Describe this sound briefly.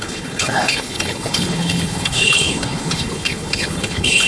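Metal spatula clicking and scraping on a large flat griddle (tawa) as ghugni chaat is stirred, with a steady traffic rumble and vehicle horns sounding several times.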